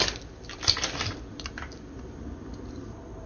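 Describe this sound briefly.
Clear plastic zip bag holding acrylic keychains crinkling as it is handled.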